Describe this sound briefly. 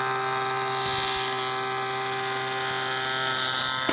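Small DC motor on a home-made plastic-bottle boat running steadily with an even electric buzz.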